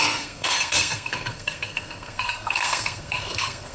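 Glass bowls and plates knocking and clinking on the counter as they are handled: a few sharp knocks in the first second, then a run of lighter clinks. Under them is a faint sizzle of food frying in the pan.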